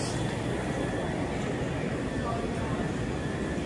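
Steady low hum of supermarket background noise from refrigerated display cases and ventilation, with faint voices in the distance.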